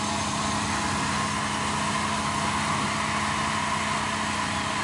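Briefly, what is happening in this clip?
Fire engine's engine running steadily at the scene, driving its pump to supply the hose lines, with a constant hum.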